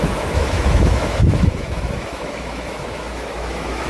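Shallow river rapid rushing over rocks, with a brief low thud about one and a half seconds in.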